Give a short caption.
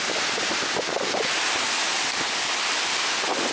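Gulf of Mexico surf breaking and washing up the sand in a steady wash, with wind buffeting the microphone in a few short gusts.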